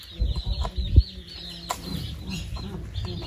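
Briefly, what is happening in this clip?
Birds chirping and chattering without a break, with clucking calls mixed in and a few short low bumps.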